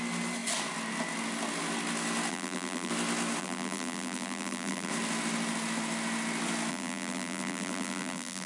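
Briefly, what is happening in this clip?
DASH Premium 800-watt juicer's motor switched on at its higher speed, used for hard vegetables such as carrot.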